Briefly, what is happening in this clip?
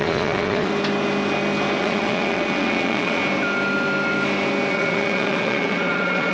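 Bobcat skid-steer loader's diesel engine running steadily under throttle, its pitch shifting a few times as it works.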